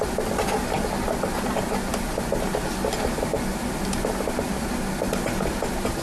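Light, irregular clicking and ticking, several small clicks a second, from hands working small plastic parts and wire at the end of a plasma tube.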